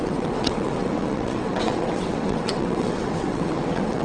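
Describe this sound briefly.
Steady low room hum with a few faint, sharp clicks spread through it: small handling noises while a stuffed turkey is tied up with kitchen string.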